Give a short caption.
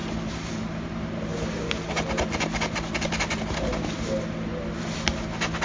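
A gold coin scraping the scratch-off coating from an instant lottery ticket: runs of quick, faint scratching strokes with short pauses between spots.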